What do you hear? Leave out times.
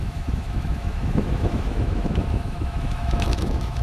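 Steady wind rush over an action camera's microphone and tyre noise from a road bike riding fast on asphalt, with a few short knocks scattered through it.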